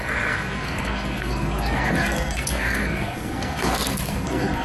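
A bird cawing, crow-like, about three calls, with one sharp click a little before four seconds in.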